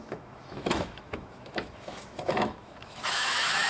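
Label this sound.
cordless drill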